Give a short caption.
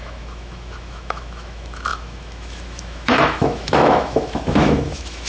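Plastic spoon and cup being handled while pink mica goes into soap batter.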